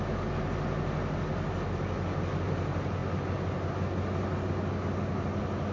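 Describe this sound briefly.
Alstom ALS-class diesel-electric locomotive idling steadily with a low, even engine hum.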